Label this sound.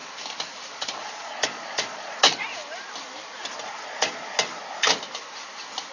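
wok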